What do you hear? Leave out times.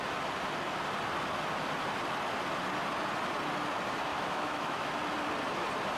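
Ural-4320 6x6 truck's diesel engine running steadily under load as the truck crawls through deep mud.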